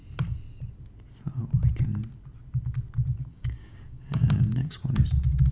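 Computer keyboard typing: separate keystroke clicks at an uneven pace with short pauses between them, as digits are entered one by one.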